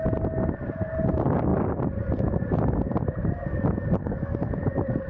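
Wind singing in the standing rigging (shrouds) of yachts hauled out ashore: several steady whistling tones held over gusty wind buffeting the microphone. The loudest, higher tone drops out about a second in, and a lower tone carries on.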